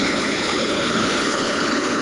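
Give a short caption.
Kingtech K102G4+ model jet turbine running with a steady roar and a thin whine.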